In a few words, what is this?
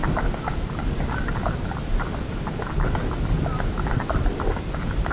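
horse hooves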